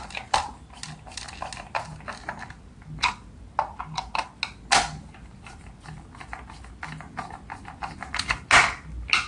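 Small screwdriver turning a screw into a plastic toy remote-control case: a run of light clicks and ticks, with a sharper click about halfway through and a few louder clicks near the end.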